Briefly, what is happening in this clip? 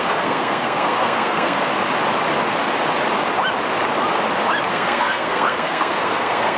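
Rushing stream pouring over rocks: a loud, steady wash of fast-flowing water.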